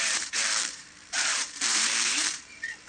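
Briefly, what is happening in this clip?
Vega 404 transistor radio playing an AM broadcast: a talking voice comes through in bursts, smothered in harsh hiss and distortion.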